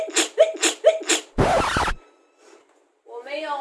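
A young woman's voice in five short, breathy exclamations, then a half-second burst of hissing noise that starts and cuts off sharply.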